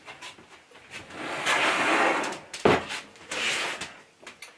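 Cast iron midi lathe being slid and swung round on a workbench: a long scrape, a heavy knock just before three seconds in, then a shorter scrape and a few small clicks.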